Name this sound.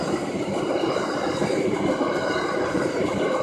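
passenger train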